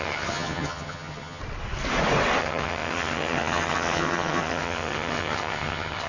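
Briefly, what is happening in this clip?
Sea waves washing in.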